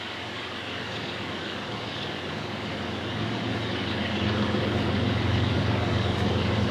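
Diesel locomotive approaching, its low engine drone growing steadily louder.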